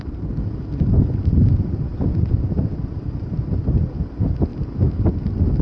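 Wind buffeting a phone's microphone in uneven gusts, a low rumbling noise that rises and falls.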